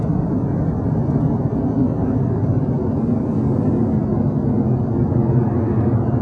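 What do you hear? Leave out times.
Steady low vehicle rumble that slowly grows louder, with a few faint clicks over it.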